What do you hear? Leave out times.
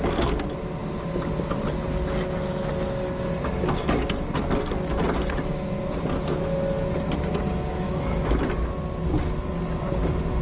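Diesel engine of compact earthmoving equipment running steadily under load, with a steady whine over the engine and scattered clanks and knocks of metal.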